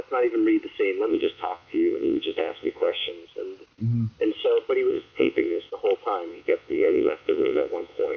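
Speech only: a person talking continuously, the voice sounding narrow, like over a call or radio line, with a brief low bump about four seconds in.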